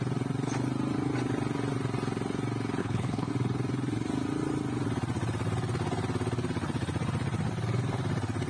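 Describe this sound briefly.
Motorcycle engine running steadily while riding, heard from the rider's camera.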